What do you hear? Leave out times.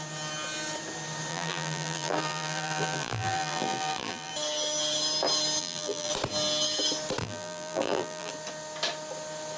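Woodworking tools at work on wood: a power tool's motor hums steadily under many sharp knocks and taps.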